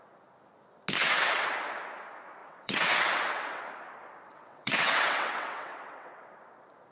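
Three gunshots, about two seconds apart. Each one trails off slowly over two to three seconds.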